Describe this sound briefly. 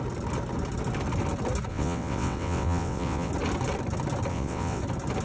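Red plastic shopping cart rattling on a hard store floor as it is pushed along.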